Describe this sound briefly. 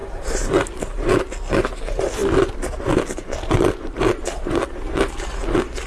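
Close-up chewing of a mouthful of refrozen shaved ice.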